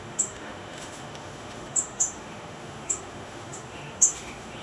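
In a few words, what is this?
cardinal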